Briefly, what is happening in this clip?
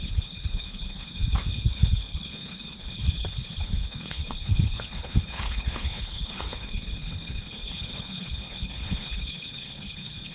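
Night insects, crickets among them, singing in a steady high-pitched chorus of several continuous trills, one of them pulsing quickly. Under it run irregular low rumbles and a few scattered clicks.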